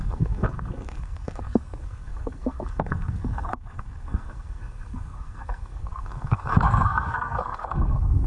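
Underwater sound heard through a camera's waterproof housing: a muffled low rumble of flowing river water, with many faint clicks and ticks, a brief hiss about six and a half seconds in, and a louder low whoosh near the end.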